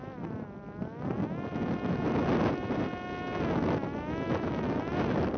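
Parrot Disco fixed-wing drone's electric motor and propeller buzzing, its pitch falling and rising twice as the throttle changes, over heavy wind noise on the microphone.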